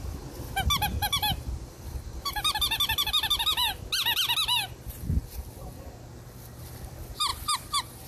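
Squeaky dog toy squeezed in bursts of short, high squeaks: a few, then a fast run of many, then three more and a final few.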